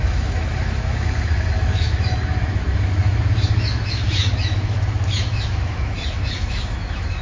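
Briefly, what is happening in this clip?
A flock of rose-ringed parakeets giving short, shrill squawks in scattered clusters over a steady low rumble.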